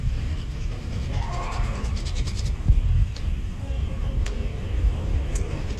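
A watercolour brush swishing over paper in quick, scratchy strokes, with a dull knock about two and a half seconds in and a couple of light clicks later.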